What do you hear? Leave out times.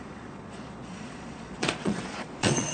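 A door slams shut, with a short echo dying away.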